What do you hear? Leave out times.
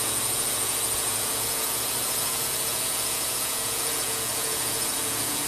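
Multirotor drone's electric motors and propellers whining steadily in flight, a high, even hum with a hiss on top that holds the same pitch throughout.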